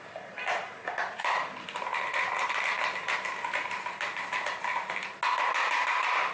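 Hand-cranked rotary cheese grater being turned, grating Parmesan: a rasping run of rapid clicks that gets much louder about five seconds in.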